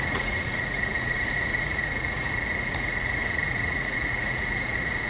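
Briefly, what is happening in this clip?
Crickets chirping in a steady, unbroken trill.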